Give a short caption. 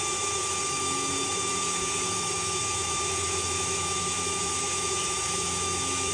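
Bolt Buster induction heater running a heat cycle on a seized, rusted nut: a steady high tone with a few fainter steady tones above it, over an even fan-like hiss.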